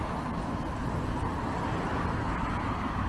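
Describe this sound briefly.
Road traffic: cars passing on a wet road, their tyre noise swelling and fading as each goes by, over a steady low engine rumble.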